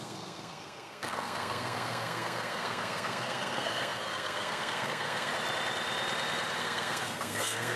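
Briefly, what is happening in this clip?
Heavy truck diesel engines revving through straight exhaust pipes, the note rising and falling again and again.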